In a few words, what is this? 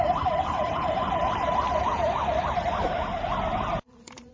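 siren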